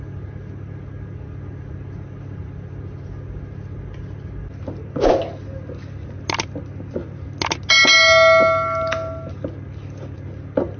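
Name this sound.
spice jar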